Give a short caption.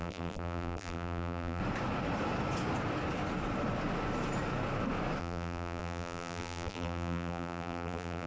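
Cabin noise inside a Mercedes-Benz Citaro K C2 city bus under way: the engine is running, with road and rattle noise.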